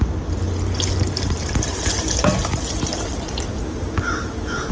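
Lemon and lime juice trickling and dripping from a pitcher into a plastic blender jar of sliced strawberries, with one sharp knock about two and a half seconds in.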